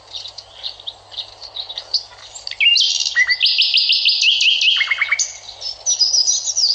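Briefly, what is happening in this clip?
Birdsong.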